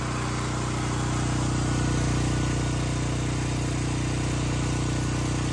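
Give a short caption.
Small gas engine of a direct-drive pressure washer running steadily, with water hissing from the spray wand.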